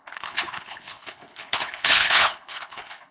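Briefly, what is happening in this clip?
Hand tools and metal parts clinking and scraping at a Moen 1225 single-handle shower valve during cartridge removal.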